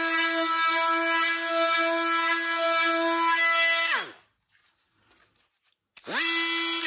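Milwaukee M12 Fuel brushless oscillating multi-tool with a triangular sanding pad, sanding a wooden board: a steady high-pitched buzz over the scratch of sandpaper. About four seconds in it is switched off and winds down in pitch, then it runs again for about a second and winds down once more.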